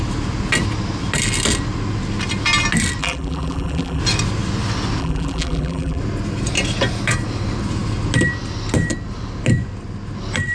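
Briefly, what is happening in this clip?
Aluminium extrusion strips clinking and scraping against each other and a wooden drawer as they are pulled and handled.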